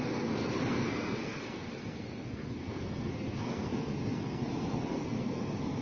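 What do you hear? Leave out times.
Ocean surf breaking and washing up a sandy beach in a steady rush, with wind buffeting the microphone.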